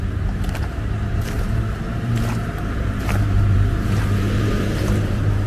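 Low, steady hum of a motor vehicle's engine, growing louder about halfway through, with a few faint clicks over it.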